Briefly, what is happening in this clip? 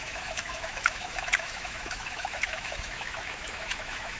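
Small forest stream trickling steadily.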